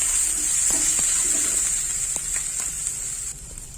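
Chopped vegetables and spice powders sizzling in hot mustard oil in a frying pan while a spatula stirs them, with a few light scrapes and taps against the pan. The sizzle drops away suddenly near the end.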